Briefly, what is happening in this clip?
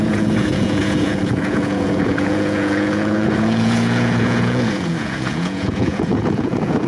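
Jeep Wrangler Rubicon's engine held at steady high revs as it ploughs through deep snow.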